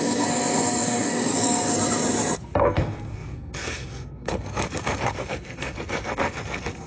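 A loud steady hiss of street noise that cuts off suddenly, then a single loud thump. After that, a knife saws through a crusty baguette on a wooden cutting board in a quick run of rasping strokes, several a second.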